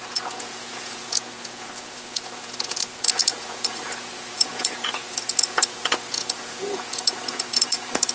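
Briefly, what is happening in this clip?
Scattered light clicks and ticks of a small screwdriver turning the four screws into the metal cover of a string trimmer's diaphragm carburetor, with small metal parts tapping as they are handled.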